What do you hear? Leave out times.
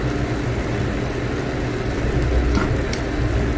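Chicken adobo simmering in its soy sauce and vinegar braising liquid: a steady bubbling with scattered small pops as the sauce cooks down.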